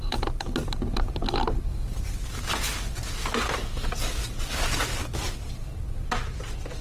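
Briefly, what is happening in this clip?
Thin foam packing sleeve rustling and crinkling as it is slid off by hand, with scattered sharp crackles in clusters.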